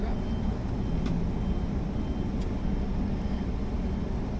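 Steady low rumble of a car engine idling, heard from inside the cabin with the driver's window open, with a couple of faint clicks.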